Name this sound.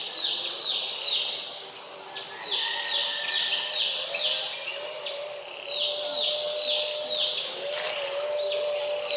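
animal calls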